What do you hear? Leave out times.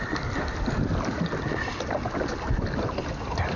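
Wind buffeting the microphone in a low, uneven rumble, with scattered knocks and clicks from handling a spinning rod and reel.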